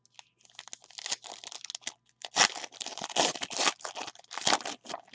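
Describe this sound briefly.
Foil wrappers of 2019 Panini Certified football card packs being torn open and crinkled by hand, in three long bouts of tearing and crumpling with short pauses between.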